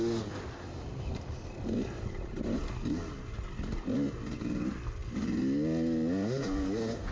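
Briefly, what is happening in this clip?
Yamaha YZ250X single-cylinder two-stroke dirt bike engine revving up and down over and over as the bike is ridden along a dirt trail, heard from the rider's seat.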